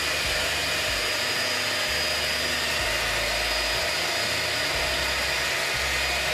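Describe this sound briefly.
5-in-1 hot air styler (a Dyson Airwrap copy) running steadily.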